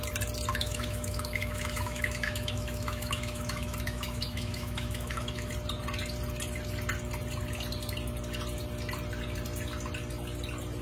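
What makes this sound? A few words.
waterfall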